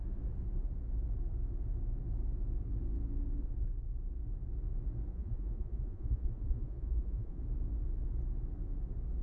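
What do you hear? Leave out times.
Car driving: a steady low rumble of engine and road noise.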